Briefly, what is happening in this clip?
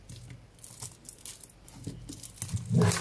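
Plastic shrink wrap on a boxed album being slit with a small box cutter and peeled off by hand, crinkling and tearing in irregular bursts.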